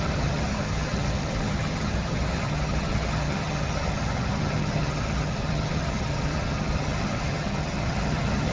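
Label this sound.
work train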